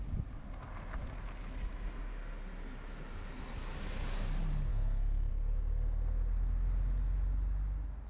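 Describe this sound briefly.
A motor vehicle passing close by.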